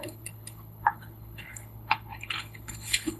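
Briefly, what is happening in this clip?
Hard plastic parts of a large transforming robot action figure clacking and clicking as it is handled and its legs are adjusted.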